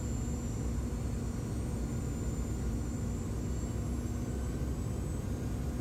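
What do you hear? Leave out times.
Cabin sound of a Boeing 717's Rolls-Royce BR715 turbofan engines: a steady low rumble with a high engine whine.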